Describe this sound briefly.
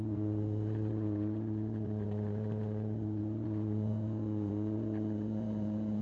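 Turboprop engine and propeller of a small aircraft, heard from inside the cabin on the takeoff run.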